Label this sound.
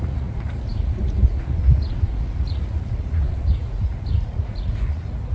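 bird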